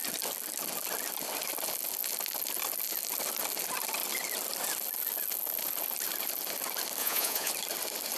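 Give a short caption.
Pork belly frying in a cast-iron skillet over a wood fire: a steady hiss of sizzling fat full of small spitting crackles. A few sharper clicks of tongs against the pan stand out.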